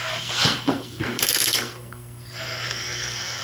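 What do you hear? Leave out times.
Socket ratchet wrench clicking in three short bursts as its handle is swung back and forth, turning the tool bolt on the crankshaft nose.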